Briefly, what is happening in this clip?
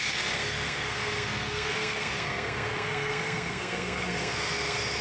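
Caterpillar 336E hydraulic excavator running under digging load.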